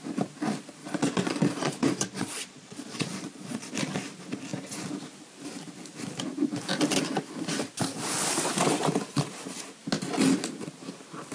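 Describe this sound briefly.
Cardboard shipping box being opened by hand, with irregular tearing and crinkling sounds throughout.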